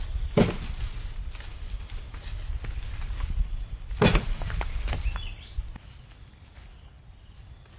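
Two sharp wooden knocks about three and a half seconds apart, over a low rumble that stops about five and a half seconds in. Insects drone faintly and steadily throughout.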